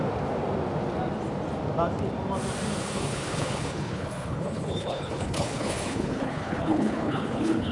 Berlin, Kreuzberg, Möckernbrücke station - escalaotr
while waiting on the platform i notice a rattle filling the station, nicely reverberated off the walls and roof. the escalator on the other side of the tracks was making the sound. talks of the passengers, train arrives.
Berlin, Germany